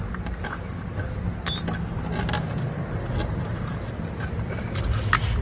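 The Suzuki Boulevard C50's stock plastic turn-signal flasher relay is wiggled by hand against the side clips that hold it. It gives scattered small clicks and creaks, with one sharp click a little under one and a half seconds in.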